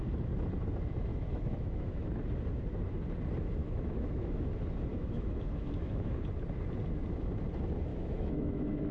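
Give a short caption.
90 hp Mercury outboard motor on a 3-blade 16-pitch propeller running hard and climbing toward wide-open throttle, from about 4,000 to nearly 6,000 rpm. Its pitch rises.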